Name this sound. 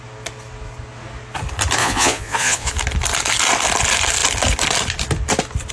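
cellophane wrapper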